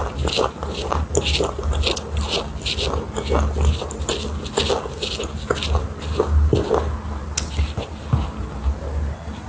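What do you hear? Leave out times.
A person biting and chewing a brittle, layered, bark-like chunk: a run of sharp crunches and crackles.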